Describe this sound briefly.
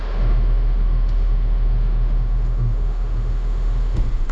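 Steady low rumble of a car's engine and running noise heard inside the cabin.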